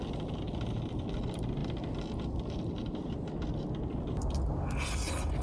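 Small wood-burning box stove fire with a low steady rumble and faint scattered crackles. About four and a half seconds in, a louder rushing sound of noodles being slurped.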